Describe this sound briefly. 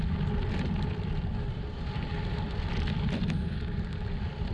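Gravel bike riding over a rough, rocky two-track: tyres crunching and the bike rattling, with many small clicks and knocks over a constant low rumble.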